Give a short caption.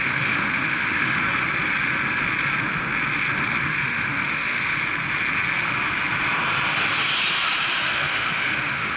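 Steady wind rush over the microphone of a camera on a road bike riding at about 28 mph, with tyre noise on the tarmac underneath.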